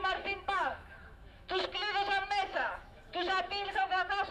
Athens. Call for protest - Platia Syntagmatos. 06.05.2010